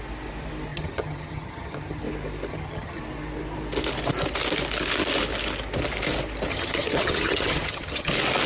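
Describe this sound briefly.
Plastic wrapping crinkling and hard plastic organizer parts clicking and tapping as they are unwrapped and handled.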